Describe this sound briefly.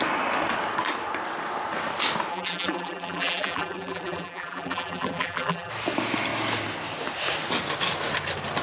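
Irregular metallic clicks and clinks of a hand wrench working a bolt on the frame of a Yamaha XT250 motorcycle, the bolt holding the toolkit cover. A faint steady hum sits underneath.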